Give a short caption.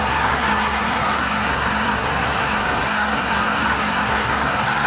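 Diesel engines of two crawler excavators running steadily as they hold a steel beam between them, with brief shifts in the engine note a few times.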